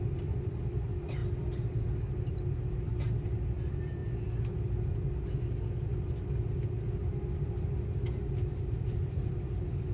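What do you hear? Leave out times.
Airliner cabin noise while the plane taxis: a steady low rumble with a constant hum above it, heard from inside the cabin.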